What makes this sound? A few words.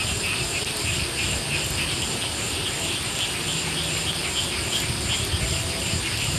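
insects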